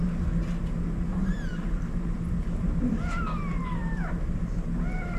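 Cat mewing: three thin, high-pitched calls that fall in pitch, the middle one the longest, over a steady low hum.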